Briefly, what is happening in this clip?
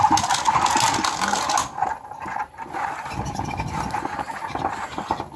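Spin Master BB-8 toy droid moving under its own power: its motors and gears whir, with scattered clicks and scrapes.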